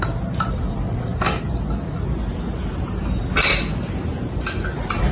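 Scattered small metallic clicks and clinks of a wrench and bolts on an air compressor's cylinder head as the head bolts are tightened, with one louder clink a little past halfway.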